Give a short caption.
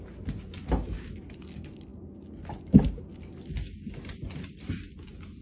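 Dogs eating Brussels sprouts and moving about on a wooden floor: scattered light clicks and crunches.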